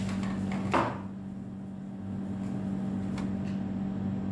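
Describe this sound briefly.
Steady low motor-like hum with scattered knocks, clicks and crinkles as a plastic portable pool is handled and put together.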